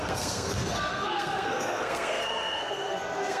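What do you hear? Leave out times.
A futsal ball being kicked and bouncing on a hard court floor amid players' shouts in a large sports hall.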